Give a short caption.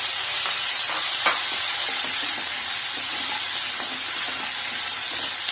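Chopped tomatoes, onions and whole spices frying in butter in a pan: a steady sizzling hiss.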